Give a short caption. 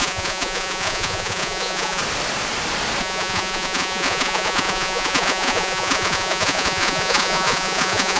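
Steady rush of flowing water, growing slightly louder.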